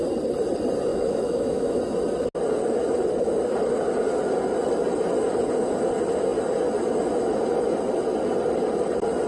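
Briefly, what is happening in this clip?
Propane forge burner running with a steady, loud rushing hiss, the gas flame firing into a small firebrick forge.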